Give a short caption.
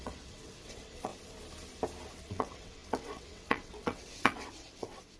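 Kitchen utensils knocking and clinking against a steel cooking pot and a wooden chopping board as chopped tomatoes are scraped into the pot.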